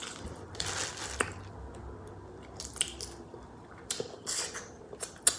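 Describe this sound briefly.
Close-miked eating of a seafood boil by hand: chewing and crunching, with many irregular clicks and crackles as crab and crawfish shells are broken and the meat is bitten.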